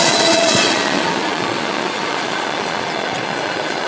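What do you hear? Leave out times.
EP1 electric locomotive hauling a passenger train.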